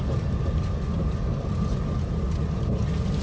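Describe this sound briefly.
Interior ride noise of a moving passenger train carriage: a steady low rumble with a constant thin whine and scattered small clicks from the running gear.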